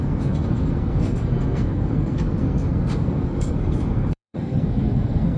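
Steady low drone of an Airbus A380's cabin in flight, from engines and airflow, with a few faint clicks. It cuts out completely for a moment about four seconds in.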